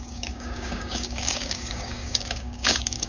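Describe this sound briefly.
Irregular rustling, scraping and scratching on cardboard: a printed strip dragged and flicked across a cardboard box while a cat inside plays at it.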